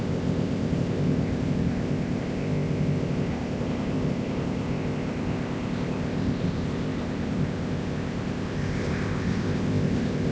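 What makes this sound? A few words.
ocean surf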